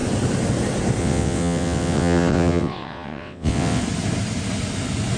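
Hot-air balloon's propane burner firing with a loud, steady rushing roar. It drops out briefly about two and a half seconds in, where faint voices show, and comes back with a sudden click.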